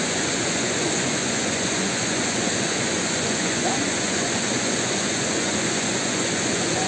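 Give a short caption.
Steady rushing of a shallow rocky stream flowing over stones.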